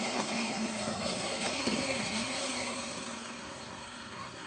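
Pecan-shell wood pellets pouring from a cardboard box into a pellet grill's hopper: a steady rushing rattle that thins out over the last couple of seconds as the box empties.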